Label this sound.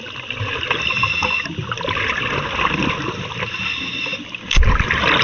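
bubbles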